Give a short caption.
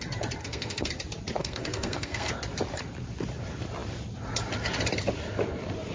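Mountain bike's rear freewheel hub ticking in a quick even run of clicks as the wheel turns without pedalling, with a few louder knocks from the bike jolting over the dirt.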